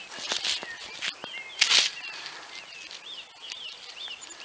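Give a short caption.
Small birds chirping and calling with many short, repeated chirps, over scattered footsteps on a concrete path.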